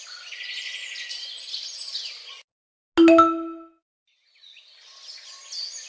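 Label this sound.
birds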